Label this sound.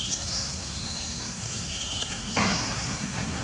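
bird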